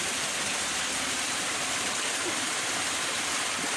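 Shallow forest stream running, a steady rushing hiss of water.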